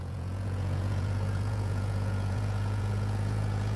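Powertrac Euro tractor's diesel engine running steadily under load as it pulls a trailer through deep mud, getting a little louder about a second in.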